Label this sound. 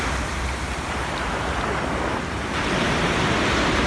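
ocean waves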